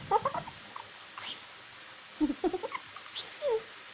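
A woman's stifled laughter behind her hand, in several short choppy bursts: about half a second in, and again in a longer run near the end.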